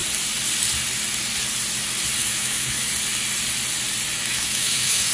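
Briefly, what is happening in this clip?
Shrimp, bell peppers and scallions sizzling steadily in a hot pan. A few short knocks of a utensil against the pan come as the food is stirred.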